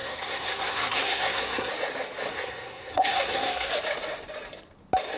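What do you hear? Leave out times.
Push reel mower's spinning blades whirring and clattering over grass, a steady rough mechanical rattle. It is broken by three sharp clicks.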